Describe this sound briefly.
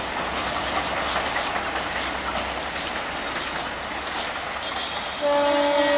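WDS-6 diesel shunting locomotive running light, its wheels clicking over the rail joints above the engine noise.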